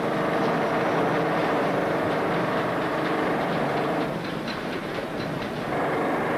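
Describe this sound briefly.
Pneumatic riveting hammers on steel locomotive boiler plate, a loud rapid rattle in bursts.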